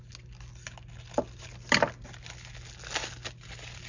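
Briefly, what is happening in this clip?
Clear plastic shrink-wrap crinkling and tearing as it is cut and pulled off small jewelry pliers, with a few sharp clicks.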